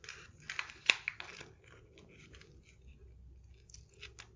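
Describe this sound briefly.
Close-miked eating of chocolate lava cake from a foil cup: a plastic spoon scrapes and taps the foil, with chewing and mouth clicks.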